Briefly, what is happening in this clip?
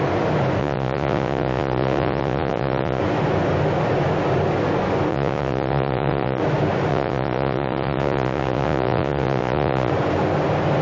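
Gravity-feed spray gun hissing with compressed air as base coat is sprayed onto a car panel.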